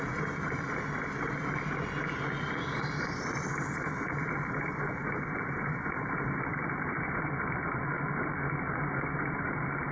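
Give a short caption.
Motor and spinning brush of a garden-railway track sweeper whirring steadily as it sweeps grass clippings off the rails, slowly growing louder as it comes closer.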